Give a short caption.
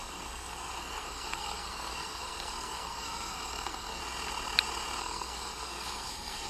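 Optimus Hunter camping stove burner running steadily under a covered pot, a constant hiss.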